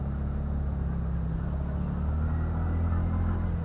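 TVS NTorq 125 Race XP scooter's single-cylinder engine running under throttle as the scooter picks up speed, a steady low hum mixed with road noise that grows slightly louder.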